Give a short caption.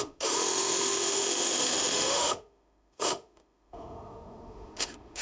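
Cordless DeWalt drill driving long screws down into wooden timbers.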